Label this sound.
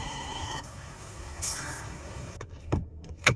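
car controls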